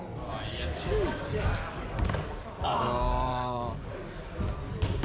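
Trainers landing on and pushing off hollow plywood parkour boxes, making sharp hollow thuds, the clearest one just after the start, in a large echoing hall. Voices are heard throughout, with one drawn-out vocal sound held for about a second midway.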